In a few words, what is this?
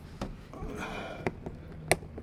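door trim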